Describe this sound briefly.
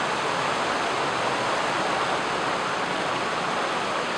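Steady murmur of a shopping mall crowd, many voices blurred into an even hubbub.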